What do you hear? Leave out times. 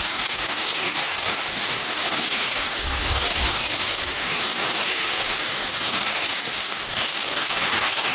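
Dry cattail stalks rustling and swishing against clothing and the camera as people push through them on foot, rising and falling with each stride.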